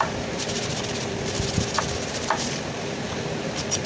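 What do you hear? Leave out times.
A thin wire tool scraping and rubbing along the tube ends of an Isuzu truck radiator core, with a few sharp metallic tinks spread through it. A steady hum runs underneath.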